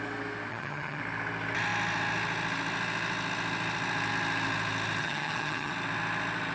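Caterpillar crawler excavator's diesel engine running steadily.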